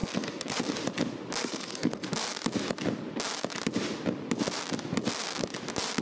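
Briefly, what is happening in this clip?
Hallmark Fireworks 'Organised Chaos' 174-shot compound firework cake firing.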